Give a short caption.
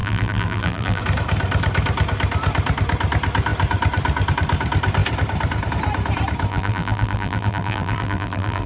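Single-cylinder diesel engine of a two-wheel walking tractor running steadily with a fast, even beat while pulling a disc plough through wet mud.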